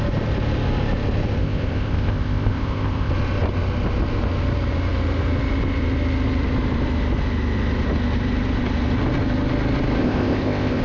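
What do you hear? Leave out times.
Adventure motorcycle engine running on a gravel trail.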